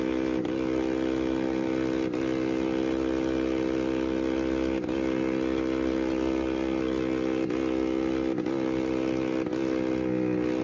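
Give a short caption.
Two-stroke Vespa scooter engine idling steadily.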